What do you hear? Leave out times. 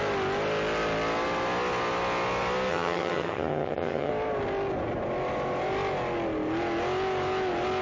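Winged sprint car engine heard from inside the car, its pitch rising and falling as it is throttled through the turns.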